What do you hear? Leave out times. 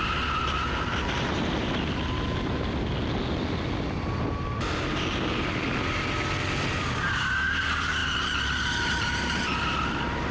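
Rental go-kart engine running at speed through a lap, heard onboard.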